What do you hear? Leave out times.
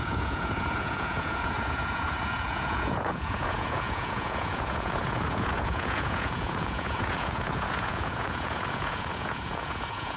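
A sign truck's engine idling steadily.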